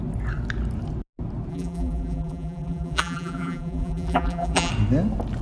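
A spoon stirring farfalle pasta into a thick cheese sauce in a bowl, scraping and knocking against the bowl with a few sharp clinks.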